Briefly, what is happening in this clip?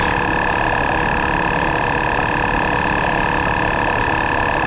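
Small electric airbrush-makeup compressor (Luminess Air system) running steadily, a constant whine of several tones with a faint hiss of air from the handheld airbrush as makeup is sprayed on the face.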